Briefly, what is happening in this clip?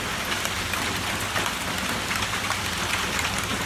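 Steady rain falling on a tin roof and on three inflated balloons, with many separate drop taps.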